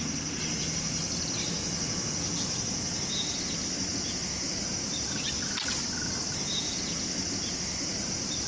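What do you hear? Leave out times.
Steady chorus of insects, a continuous high shrill with a fine pulse.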